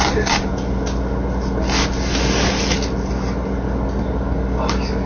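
Small objects handled by hand at a desk: a few light clicks and taps in the first half second and again near the end, with a brief soft rustle about two seconds in.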